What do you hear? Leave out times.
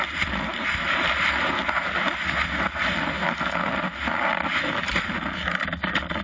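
A snowboard sliding and carving over groomed snow, heard through a camera mounted on the board: a loud, rushing scrape of the base and edges on the snow, with knocks and rattles from the board.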